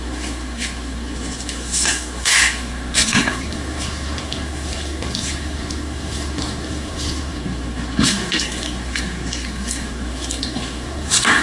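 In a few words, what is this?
knife chopping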